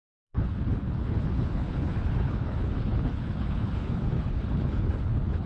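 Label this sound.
wind noise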